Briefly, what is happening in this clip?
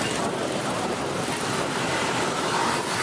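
Steady rush of wind on the microphone mixed with the motorbike's engine and surrounding motor-scooter traffic, heard from the back of a moving motorbike taxi.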